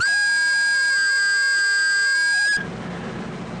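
A loud, steady whistle-like tone, held for about two and a half seconds and then cut off. Near the end a low, buzzy pitched sound with many overtones starts.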